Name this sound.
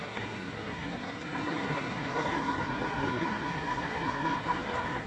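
train horn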